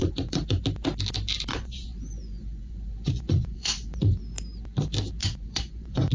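Small plastic parts of a Blokees Transformers Red Alert figure kit clicking and tapping as they are handled and set down on a hard tabletop: a quick run of sharp clicks, a short pause, then more scattered clicks.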